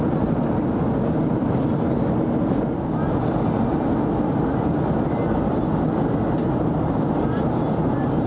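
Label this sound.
airliner cabin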